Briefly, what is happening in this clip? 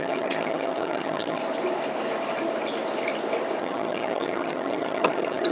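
Scattered sharp clicks from king crab legs being picked apart and eaten, over a steady background hiss with a faint even hum.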